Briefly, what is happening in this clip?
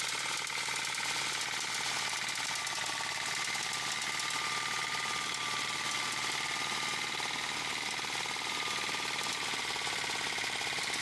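Small engine of a walk-behind self-propelled soybean reaper running steadily while the machine cuts through the crop.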